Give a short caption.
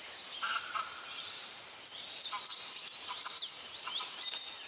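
Several songbirds singing together: a dense chorus of short chirps, quick falling notes, trills and brief whistles.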